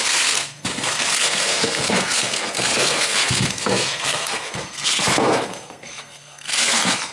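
Tissue wrapping paper rustling and crinkling in a cardboard shoebox as a canvas sneaker is pulled out of it and handled, in several loud spells that die away near the end.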